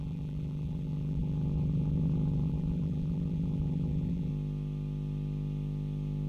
Recorded with Zoom H4. Made with an electric guitar and an amplifier.